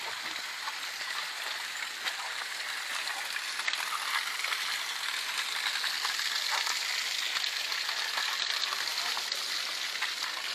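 Water rushing steadily, a continuous even gush that swells slightly in the middle.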